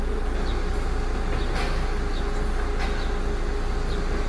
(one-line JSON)
{"title": "Beitou, Taipei - Construction", "date": "2013-07-01 15:01:00", "description": "Construction, Sony PCM D50 + Soundman OKM II", "latitude": "25.14", "longitude": "121.49", "altitude": "23", "timezone": "Asia/Taipei"}